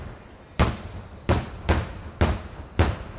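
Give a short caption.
Daytime fireworks.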